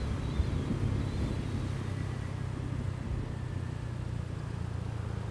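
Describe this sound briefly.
Motorcycle taxi engine running with road and traffic noise, heard from the pillion seat on the moving bike. There is a steady low rumble and hiss.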